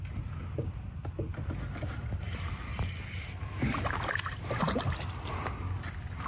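A hooked crappie splashing at the lake surface as it is pulled up on the line, loudest a little past halfway. Under it runs a steady low rumble.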